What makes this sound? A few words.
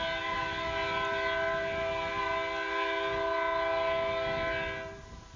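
train horn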